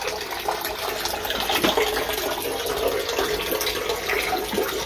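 Water running steadily, as from a tap or a filling cistern, with a faint steady hum and a few light clicks over it.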